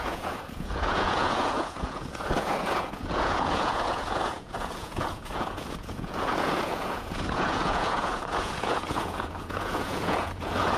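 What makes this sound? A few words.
skis on snow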